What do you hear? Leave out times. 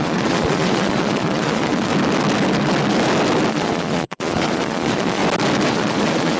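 RAF 2000 GTX SE gyroplane's engine and propeller running steadily in flight, under heavy wind rush on the microphone.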